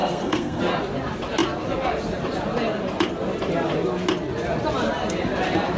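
A large knife chopping through rohu fish and striking a wooden chopping block: four sharp chops about a second to a second and a half apart, over steady background chatter.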